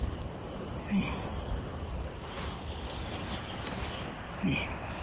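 A bird chirping faintly in the forest, a short high note repeated about once a second over steady low outdoor background noise, with a couple of brief soft low sounds about a second in and near the end.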